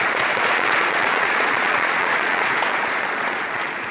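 Audience applauding, a steady patter of many hands clapping that fades away near the end.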